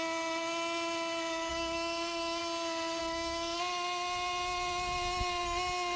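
ЦСТКАМ 2.5 КР two-stroke glow-plug model aircraft engine with a single-blade propeller and tuned pipe, running flat out on a test stand at about 21,000 rpm: a loud, steady high whine whose pitch steps up slightly about three and a half seconds in. To the owner it seems not to come onto the tuned pipe's resonance, holding only 20–21 thousand rpm.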